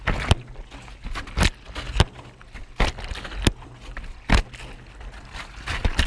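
Miele front-loading washing machine drum starting to turn after a pause in the wash cycle: a low rumble with the wet load sloshing and tumbling, and hard knocks every half second or so as the tumbling load strikes the steel drum.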